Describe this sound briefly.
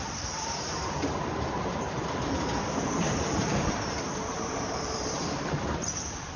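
Electric go-kart running flat out: the motor's whine rises and falls in pitch with speed, and the tyres squeal now and then through the corners, over a steady rush of rolling and wind noise.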